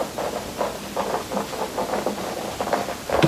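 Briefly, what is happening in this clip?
A dog nosing and pushing a plastic Omega Paw Tricky Treat Ball across carpet: faint, irregular tapping and rustling.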